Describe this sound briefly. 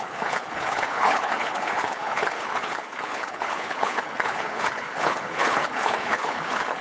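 Opera house audience applauding: dense, continuous clapping from a large crowd with no break.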